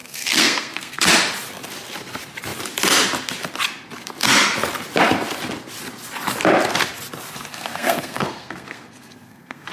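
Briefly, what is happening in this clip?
Brown kraft packing paper crinkling and rustling in irregular bursts as it is pulled aside, along with cardboard box flaps being opened and handled.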